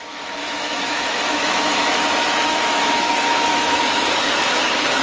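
Steady rushing noise with a thin steady whine, fading in over the first second or two, like a fan or blower running.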